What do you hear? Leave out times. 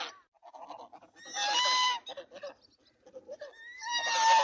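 White domestic geese honking.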